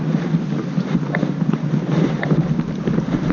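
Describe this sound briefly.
Wind buffeting the microphone of a camera carried on a walk, a steady low rumble and hiss, with a handful of short sharp clicks spread through it.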